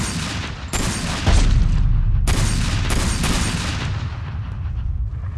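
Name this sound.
gunshots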